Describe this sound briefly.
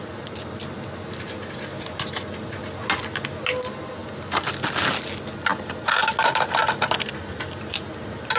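Hard plastic parts of a vegetable slicer set being handled and set down: scattered clicks, taps and clatters as the blade inserts and slicer frame are moved.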